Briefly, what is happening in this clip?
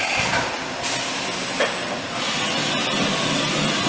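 Hurco VMX42 vertical machining center moving its table through axis traverses.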